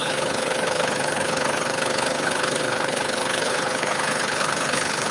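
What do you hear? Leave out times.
Mahindra Bolero DI's four-cylinder direct-injection diesel engine idling steadily, heard close over the open bonnet, with about 100,000 km on it.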